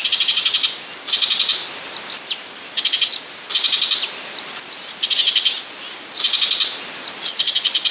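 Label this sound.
shrike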